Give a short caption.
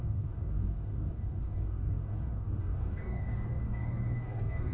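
City bus engine and drivetrain running as the bus drives along, a steady low drone with rattles, heard from inside the bus.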